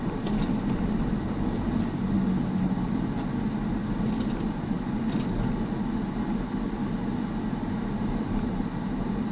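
Steady low rumble of a car's engine and tyres heard from inside the cabin while driving in slow city traffic.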